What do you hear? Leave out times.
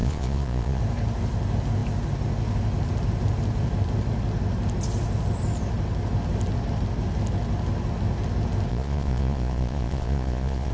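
Truck engine running at a steady low idle, heard from inside the cab while the truck waits at a light.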